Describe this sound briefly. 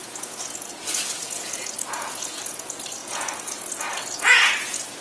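Kitchen faucet running a thin stream into a sink as a steady splashing hiss. A hyacinth macaw bathing under it makes four short bursts of sound.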